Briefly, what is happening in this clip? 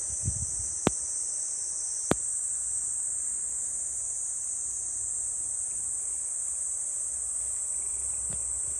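A steady, high-pitched insect drone, unbroken.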